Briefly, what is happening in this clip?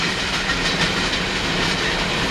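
A coal unit train's hopper cars rolling steadily past, the wheels rumbling and clicking over the rail joints.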